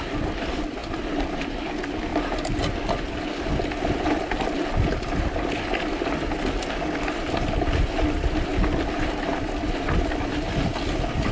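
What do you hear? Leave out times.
Mountain bike being ridden: wind rushing over the camera microphone and a steady rolling noise from the bike, with scattered small rattles and clicks.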